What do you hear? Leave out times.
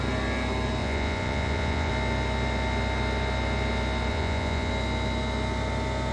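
Grawostar CNC Master engraving machine milling an aluminium plate: a steady machine hum with several steady tones.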